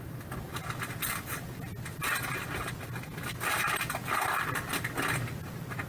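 Foil trading-card pack wrapper crinkling and tearing open in someone's hands, with the cards rustling as they are pulled out. It comes in short bursts, the longest about three and a half to five seconds in.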